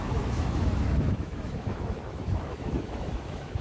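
Wind buffeting a phone's microphone in uneven gusts, over the steady noise of city street traffic.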